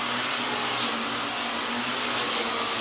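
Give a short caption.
Steady workshop machine noise.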